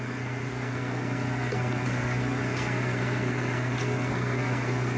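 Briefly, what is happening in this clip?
Steady low mechanical hum with an even rushing noise, like a fan or appliance running in a small room, broken only by a few faint clicks.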